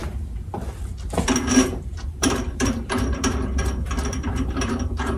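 Drill press chuck being turned with a chuck key, its gear teeth clicking in a quick run of short strokes, starting about one and a half seconds in and going on to the end.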